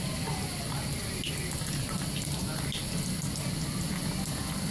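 Two wet bars of soap rubbed together between lathered hands under a running tap: a wet, squelching lather with many small clicks over the steady stream of water, and two sharper clicks about a second and a half and three seconds in.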